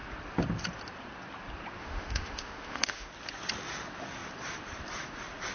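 Small metallic clicks and jingling of pliers working hooks free of a fish tangled in a landing net, with one dull knock near the start.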